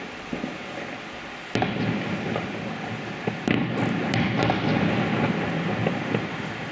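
Aerial fireworks shells bursting at a distance. A sharp bang comes about two seconds in, then a rolling rumble, with three more sharp reports in quick succession around the middle.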